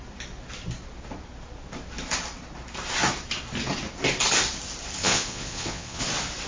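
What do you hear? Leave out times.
Trading card packs being torn open and the cards handled.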